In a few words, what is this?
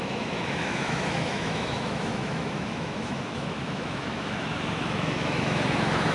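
traffic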